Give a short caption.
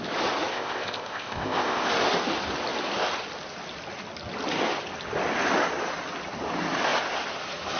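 Wastewater churning and splashing in the tanks of an activated-sludge treatment plant, stirred up by aeration in the sequencing batch reactors.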